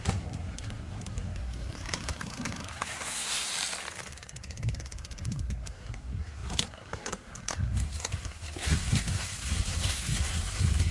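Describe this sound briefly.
Mountain bike ridden over a rough trail: chain and frame rattling over bumps.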